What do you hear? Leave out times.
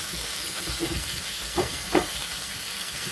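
Potato, carrot and bell pepper pieces sizzling steadily in hot oil in a metal wok, stirred with a perforated metal spatula that scrapes and knocks against the pan at irregular moments.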